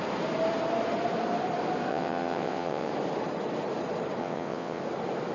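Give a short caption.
São Paulo Metro Line 1 train moving through the underground station, a steady rumble of wheels on rail.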